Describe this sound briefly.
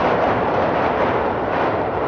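Train passing, its wheels clattering over the rails, recorded on a ZOOM H2n in XY stereo.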